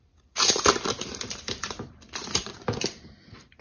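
Plastic foil wrapper of a hockey card pack being torn open and crinkled: a run of crackling and tearing that starts about half a second in and fades out after about three seconds.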